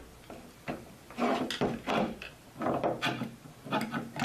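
Handling noise from an old Argo mechanical taximeter: its inner mechanism being worked and slid out of the metal housing, giving a run of irregular clunks, knocks and scrapes.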